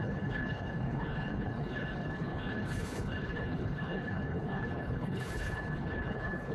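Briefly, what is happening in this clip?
Amtrak passenger train pulling into the station and slowing to a stop, its wheels squealing steadily and high under braking as the coaches roll past.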